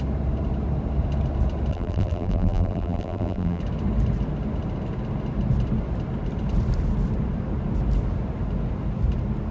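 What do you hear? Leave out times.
Steady low rumble of a car's engine and tyres on the road, heard from inside the moving car.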